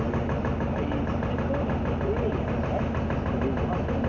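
A mobile crane's diesel engine running steadily at idle, with an even, rhythmic pulse.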